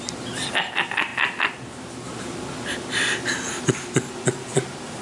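A man's quiet laughter: a quick run of short, breathy bursts about a second in, then a few more soft chuckles near the end.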